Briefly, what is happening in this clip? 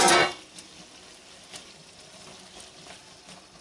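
Chicken pieces sizzling faintly in pans inside a wood-fired brick oven as they are turned and moved with a metal spatula, with scattered scrapes and clinks of metal on the pans.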